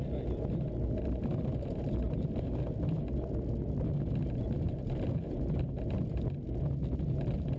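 Glider's landing wheel rolling over a bumpy grass strip, a loud continuous low rumble and rattle carried through the fuselage into the cockpit.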